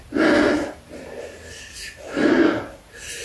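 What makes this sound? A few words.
breathing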